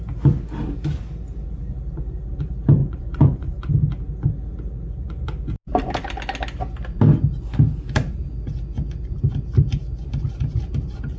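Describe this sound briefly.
Irregular clicks, taps and knocks of a screwdriver working the screws of a vintage Rockwell Model 60 jigsaw's housing, and of the saw being handled and turned over on the bench.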